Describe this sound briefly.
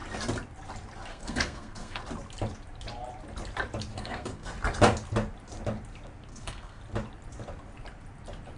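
A hand squishing and turning raw chicken wings in a wet marinade in a stainless steel bowl, making irregular wet squelches and slaps.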